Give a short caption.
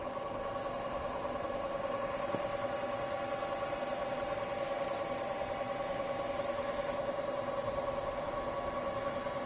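Metal lathe running with a steady hum while a single-point tool turns a taper on a spinning center punch blank. The cut gives a few short high-pitched squeals.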